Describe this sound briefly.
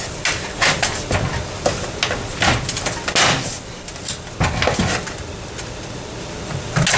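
Chef's knife cutting through a firm raw carnival squash on a cutting board: a run of irregular sharp knocks as the blade chops through and hits the board.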